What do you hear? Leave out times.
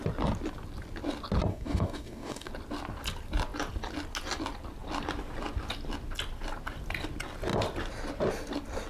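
People eating by hand at a table: close chewing and crunching of food, with many small clicks and smacks throughout.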